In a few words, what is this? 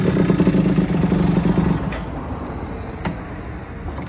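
motorcycle engine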